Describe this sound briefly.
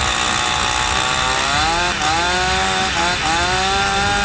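Petrol two-stroke chainsaw running at high revs while cutting through a block of ice, with a steady hiss of ice being chipped away.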